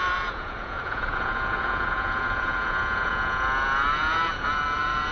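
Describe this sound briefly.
1978 Honda Hobbit moped's small two-stroke engine, fitted with a Stage 6 Racing R/T MK1 kit, running high-pitched under way, with wind noise on the microphone.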